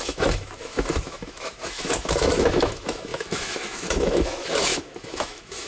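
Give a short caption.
Cardboard shipping case being handled and lifted off a stack of sealed trading-card boxes: cardboard scraping and rustling, with scattered knocks and bumps.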